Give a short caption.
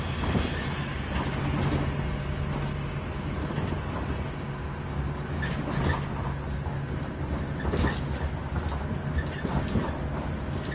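Scania N270UD Omnicity double-decker bus on the move, heard from the upper deck: its 9-litre five-cylinder diesel running with a steady drone over low road rumble, and the body and fittings rattling and knocking.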